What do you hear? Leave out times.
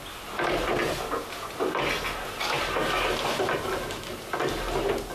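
Irregular knocks, scrapes and rustles of electrical cable being pulled off a coil and dragged over bare wooden floor joists, mixed with footsteps on the timber.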